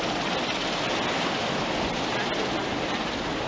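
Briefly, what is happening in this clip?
Coast Guard rescue helicopter hovering close overhead: a steady, loud rush of rotor and engine noise, with its downwash buffeting the microphone.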